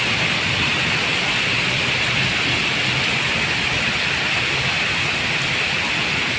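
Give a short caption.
Heavy rain pouring steadily.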